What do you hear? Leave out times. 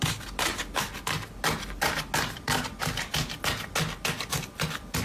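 Hands squishing slime.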